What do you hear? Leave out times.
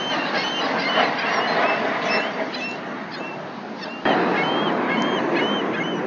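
Steady rushing roar of a jet aircraft flying overhead.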